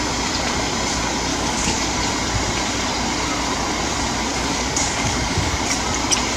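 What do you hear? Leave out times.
Steady outdoor background rumble and hiss, with a faint steady hum. There are a few short knocks.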